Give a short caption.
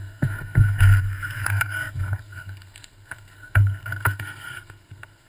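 Snow hissing and scraping under a slide down a slope, with a deep wind rumble on the body-mounted camera's microphone and scattered knocks.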